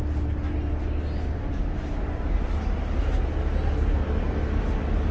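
Steady low rumble of a Freshwater class ferry's engines running, heard from on board while the ferry waits at its berth before departure.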